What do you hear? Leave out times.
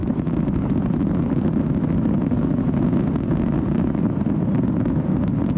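Distant New Year's fireworks barrage: many bangs running together into a loud, steady, unbroken rumble.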